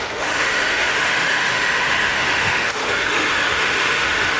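Handheld power drill boring holes into the hardwood top of a tool rack, its motor running steadily under load with two short breaks, one near the start and one about three seconds in.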